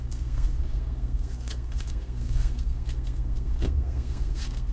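Trading card in a clear plastic sleeve being handled and set down on the table: light plastic rustles and small clicks, with a soft knock about four seconds in, over a steady low hum.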